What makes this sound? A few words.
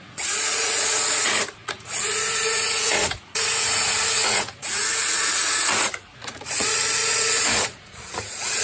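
cordless drill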